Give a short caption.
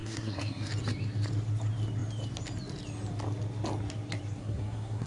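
A litter of young puppies playing and scuffling, with a few short high falling squeaks and yips and scattered taps of paws and claws, over a steady low hum.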